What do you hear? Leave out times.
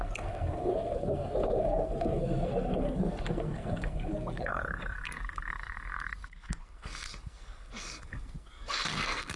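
Lake water gurgling and sloshing around a waterproof action-camera housing held at and below the surface, muffled while the camera is under the water, with scattered clicks throughout.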